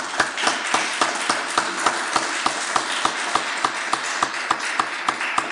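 Applause from a small group: a dense run of handclaps with sharp individual claps standing out at about four a second.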